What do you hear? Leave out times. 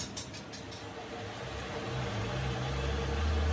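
Metal lathe starting up: a few light clicks.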